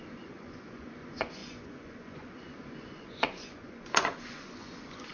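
Kitchen knife knocking on a cutting board, three sharp separate knocks: two about two seconds apart, then the loudest, a short double knock, soon after.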